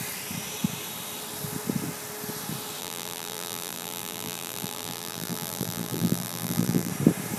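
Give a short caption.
E-flite Blade 450 electric RC helicopter hovering. Its motor and rotor give a steady high-pitched whine that sweeps down and back up in pitch a couple of times as it drifts, with short bursts of low buffeting coming and going underneath.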